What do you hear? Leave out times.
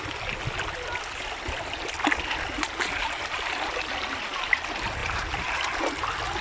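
A shallow stream running and trickling over rocks, with small splashes from footsteps wading through the water.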